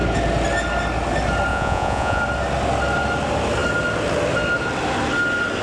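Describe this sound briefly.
Heavy diesel trucks running in slow, queued traffic, with a low engine rumble.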